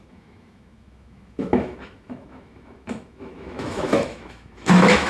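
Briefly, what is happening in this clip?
A cardboard toy box being opened and handled on a table: a few short knocks and scrapes.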